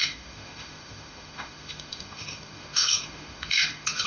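Metal spoon and fork clinking and scraping on a ceramic plate of rice: one sharp clink just after the start, then a quick cluster of clinks about two and a half to three and a half seconds in.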